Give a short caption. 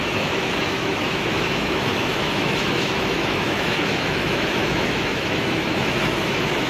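Wire mesh machine running: a steady, loud noise with a faint hum underneath.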